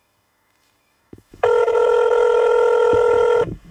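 Ringback tone of an outgoing mobile phone call: one steady ring about two seconds long, starting about one and a half seconds in, with faint clicks just before it.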